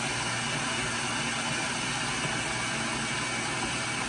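Countertop blender motor running steadily, blending a smoothie of frozen blueberries and strawberries, Greek yogurt and protein powder.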